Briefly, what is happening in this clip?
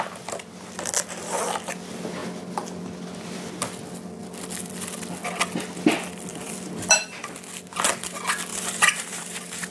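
Plastic freezer bags crinkling and rustling as beef steaks are packed, with irregular clicks and light clatter of kitchenware, over a low steady hum.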